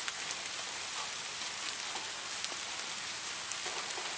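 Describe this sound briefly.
Steady rain falling, an even hiss with scattered sharper ticks of single drops striking close by.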